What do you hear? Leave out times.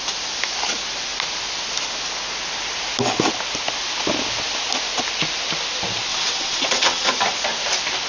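Scattered sharp clicks and light taps over a steady faint hiss: a young Eurasian red squirrel's claws on wooden deck boards.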